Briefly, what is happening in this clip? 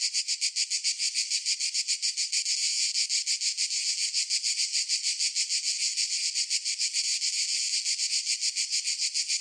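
Cicadas calling in a continuous chorus: a high-pitched buzz that pulses rapidly and evenly without a break.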